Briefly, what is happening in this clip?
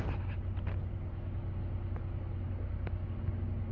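Suzuki outboard motor running at a steady speed, pushing a pontoon boat along: an even, low engine hum over water and wind noise.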